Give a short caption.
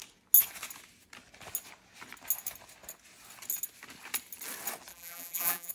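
Clear plastic packaging bag rustling and crinkling in irregular handfuls as a fabric fanny pack is pulled out and handled, with light clinks from its metal zipper and strap hardware.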